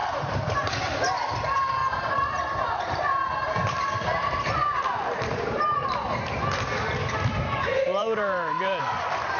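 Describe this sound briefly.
A basketball dribbling and bouncing on a hardwood gym floor during live play, with many short, high squeaks from sneakers on the court and the echo of a large gym.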